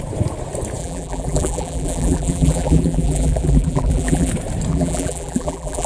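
Wind buffeting the microphone: a gusty low rumble that rises and falls.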